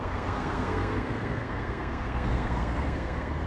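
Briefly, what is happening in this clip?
City street traffic noise: vehicles running and passing.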